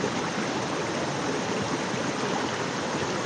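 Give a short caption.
Shallow rocky stream, a steady rush of flowing water.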